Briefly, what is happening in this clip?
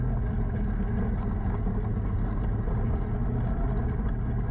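Jr Sprint car's engine running steadily at low speed, heard from inside the open cockpit, with no revving up or down.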